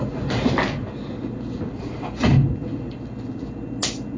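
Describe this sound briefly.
Scattered handling knocks and clicks, such as cupboard doors and objects moved about at a kitchen counter.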